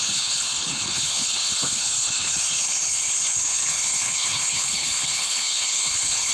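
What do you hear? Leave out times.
Power tool cutting and grinding stone, a loud steady hiss and whine.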